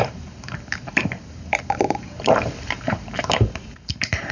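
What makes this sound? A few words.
wine pouring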